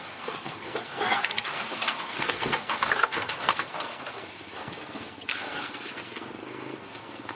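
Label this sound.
pig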